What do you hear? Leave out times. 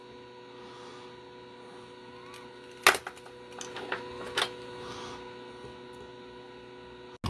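Steady electrical mains hum during bench soldering work on a battery circuit board.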